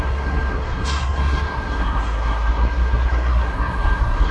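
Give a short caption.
Washington Metro train running with a steady low rumble.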